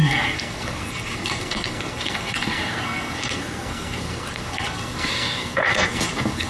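Boiled shellfish tail shell being cracked and peeled apart by hand: scattered small crackling clicks, with a louder burst of cracks about five seconds in.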